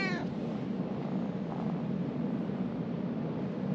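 A domestic cat gives one short meow right at the start, over a steady low background rumble.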